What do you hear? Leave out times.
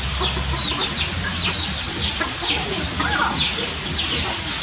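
Outdoor bird ambience.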